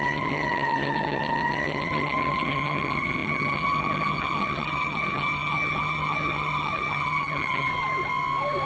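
Fire squad vehicle's siren wailing, holding a high pitch that drifts slowly up and down. From about three and a half seconds in, a faster yelping siren cycles over it about twice a second.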